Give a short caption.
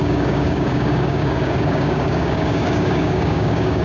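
Ikarus articulated bus's diesel engine and running gear heard from inside the passenger cabin while driving, a steady loud rumble.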